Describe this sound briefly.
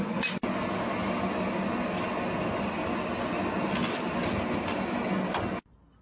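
Hammer blows on hot steel on an anvil: about eight quick, ringing strikes over a steady drone.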